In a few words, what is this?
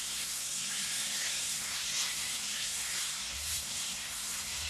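hiss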